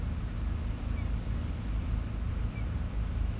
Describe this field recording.
under the east cliff ... incoming tide ... lavalier mics clipped to bag ... bird calls from ... rock pipit ... sand martin ... fulmar ... herring gull ... lesser-black backed gull ... all sorts of background noise ...